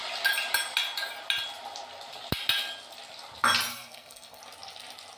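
Steel bowl and utensils clinking and knocking on a kitchen counter as eggs are prepared for an omelette: a few light clinks, a sharp knock about two and a half seconds in and a louder clatter about a second later, over a steady hiss.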